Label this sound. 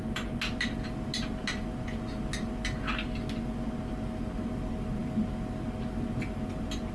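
spoon and bowl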